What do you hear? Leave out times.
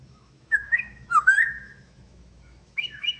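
Straw-headed bulbul singing.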